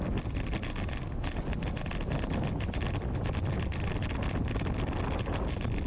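Wind buffeting the microphone of a bike-mounted action camera, a steady loud rumble, as a fixed-gear bicycle rolls over brick pavers, with frequent small clicks and rattles from the ride.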